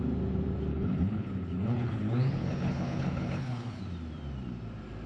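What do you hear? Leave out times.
A turbocharged 1.5-litre Honda four-cylinder, swapped into a Honda Brio, revved again and again, its pitch climbing and falling with each rev.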